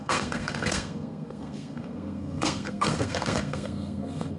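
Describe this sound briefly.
Lever-action foam dart blaster being cycled and fired repeatedly.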